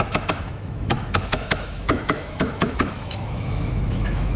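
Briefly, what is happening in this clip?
Sharp metal clicks and knocks from work on a car's lower ball joint as its stud is fitted into the steering knuckle, over a steady low workshop rumble.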